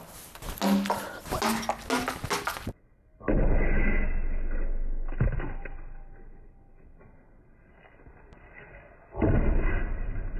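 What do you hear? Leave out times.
A thrown ball strikes a cabinet door hanging from hinge-hole hooks on a wave hanger.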